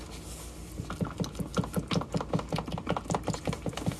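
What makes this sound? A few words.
soap swirling tool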